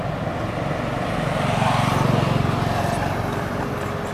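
A motor vehicle's engine passing close by, swelling to its loudest about one and a half to two and a half seconds in and then fading away.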